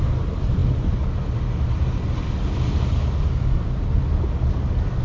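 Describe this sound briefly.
Small sea waves washing over a rocky shore, the surf swelling now and then, with wind rumbling on the microphone underneath.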